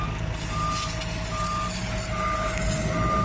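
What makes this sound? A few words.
reversing alarm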